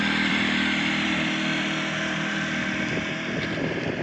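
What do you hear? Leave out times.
Small motorcycle engine running steadily as it passes close by and moves away.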